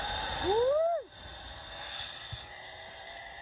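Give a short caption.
Zip-line trolley pulleys running along the steel cable: a whirring hiss with a faint whine that rises slowly in pitch as speed builds.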